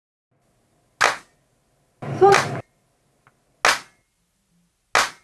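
A string of sharp, dry cracks about a second and a quarter apart, four in all. Between the first two comes a short pitched sound like a brief voice.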